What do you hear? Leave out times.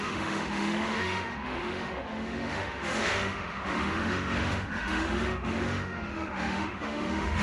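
Motor vehicle engine running loud, its pitch rising and falling.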